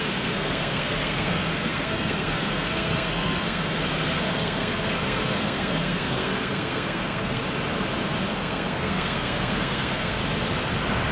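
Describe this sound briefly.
Airbus A350-900 airliner during pushback: a steady, even jet hiss with a faint low hum.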